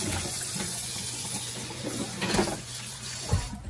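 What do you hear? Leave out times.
Kitchen tap running full into a stainless steel sink as a walleye is rinsed under the stream.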